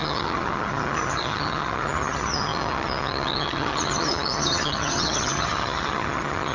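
Small birds chirping and twittering in quick, short high notes, busiest around the middle, over a faint, steady outdoor background noise.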